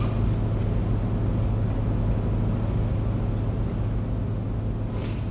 Berlin: Vermessungspunkt Friedel- / Pflügerstraße - Klangvermessung Kreuzkölln ::: 20.08.2010 ::: 01:31